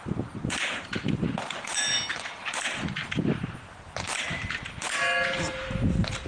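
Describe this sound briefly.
A string of about ten gunshots fired at steel plate targets, the hits ringing the steel with a metallic clang.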